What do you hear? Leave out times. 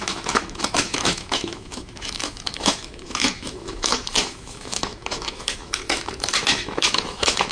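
Clear plastic packaging crinkling and tearing under the hands as a small toy is unwrapped.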